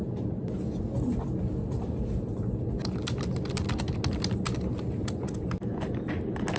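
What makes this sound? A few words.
snack bag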